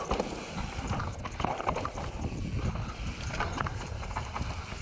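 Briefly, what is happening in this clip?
Cube Stereo full-suspension mountain bike descending a dirt trail at speed: wind buffeting the camera microphone over the rumble of knobby tyres on dirt and roots, with frequent knocks and rattles from the bike over bumps.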